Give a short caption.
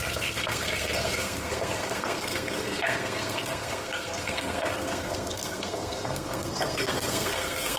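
Chopped shallots going into hot coconut oil in a steel pressure cooker.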